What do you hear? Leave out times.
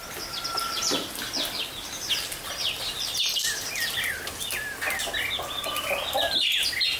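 Chickens clucking and small birds chirping throughout, a yard full of short scattered calls.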